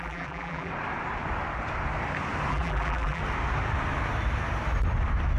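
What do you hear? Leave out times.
Road vehicle driving past.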